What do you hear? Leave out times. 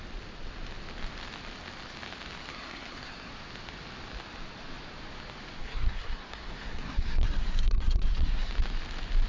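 Heavy rain falling steadily, a continuous hiss.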